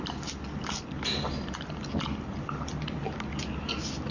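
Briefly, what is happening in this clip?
Close-miked eating.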